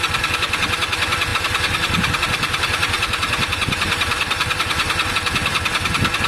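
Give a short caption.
Honda CB250 parallel-twin engine cranked over on the starter with both spark plugs removed, during a compression test at wide-open throttle.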